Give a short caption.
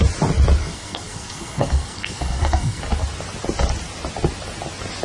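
Soft irregular thumps and rustling as a Sussex Spaniel puppy burrows and nuzzles into a towel.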